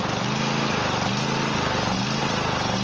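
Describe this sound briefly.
A Great Dane Super Surfer mower's engine being cranked on its electric starter: three tries, each with a whine that rises and holds.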